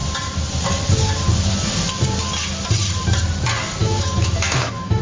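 Garlic fried rice sizzling on a hot teppanyaki griddle while metal spatulas scrape and stir it across the steel, with a sharper scrape about four and a half seconds in.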